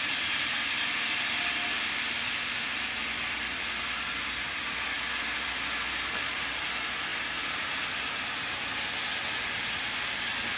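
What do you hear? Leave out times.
Large sawmill band saw running steadily as a squared timber is fed through its blade: a continuous, even rushing noise with no breaks.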